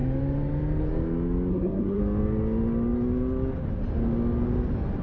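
Kawasaki Z900's inline-four engine accelerating, its pitch climbing steadily for about four seconds. Then comes a brief dip and a short steady stretch, and near the end a short rise-and-fall tone.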